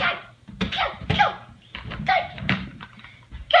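A young boy's wordless shouts and grunts in short separate bursts as he wrestles a large inflatable ball off himself, with a thump at the start and another near the end.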